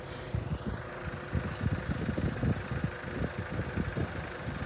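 Low, uneven engine rumble of road vehicles idling while they wait at a level crossing.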